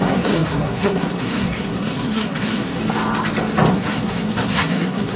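Cheese sandwich toasting in a hot nonstick pan on low heat: a steady sizzle with small crackles, over a steady low hum, and a sharper tap about three and a half seconds in.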